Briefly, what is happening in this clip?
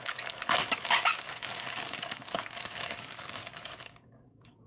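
Plastic shipping bag crinkling and crackling with sharp snaps as it is pulled off a cardboard box.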